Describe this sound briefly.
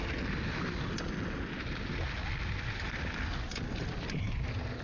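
Wind rumbling on the camera microphone and mountain bike tyres rolling over packed dirt.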